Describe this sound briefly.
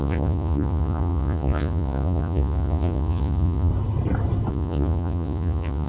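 Two boats lying side by side against a fender: a steady low hum under scattered light clicks and knocks from the hulls and gear being handled.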